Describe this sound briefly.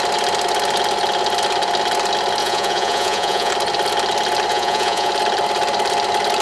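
Steady whirr and fine rapid clatter of a running 8 mm film projector, even and unchanging.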